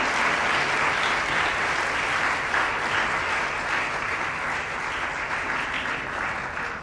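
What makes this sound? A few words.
applause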